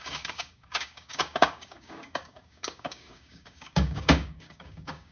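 Hard plastic graded-card slabs being handled and set down: a run of small clicks and clacks, with two louder knocks about four seconds in.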